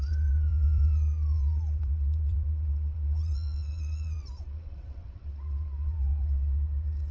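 Newborn kittens mewing: three long, high-pitched mews, each rising then sliding down in pitch, about a second apart, with a steady low rumble underneath.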